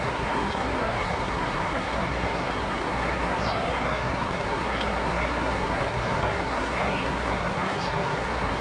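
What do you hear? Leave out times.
Level crossing warning bells ringing steadily while the barriers are down, with a few short bird chirps over them.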